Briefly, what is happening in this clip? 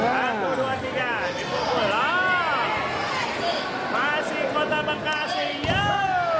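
Volleyball rally in an echoing sports hall: a few sharp smacks of hands striking the ball, over pitched shouts that rise and fall from players and spectators.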